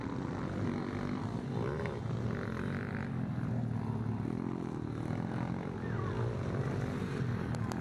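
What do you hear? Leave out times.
Several small pit bike engines racing around a dirt track, their revs rising and falling as the bikes accelerate and ease off through the turns.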